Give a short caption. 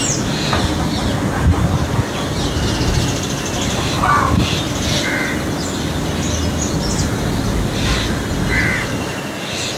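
Several birds calling: scattered short high chirps and a few lower, harsher calls over a steady background hiss.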